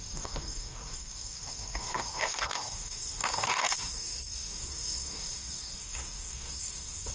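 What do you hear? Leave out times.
Steady high-pitched drone of insects.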